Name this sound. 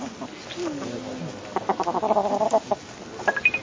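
chicken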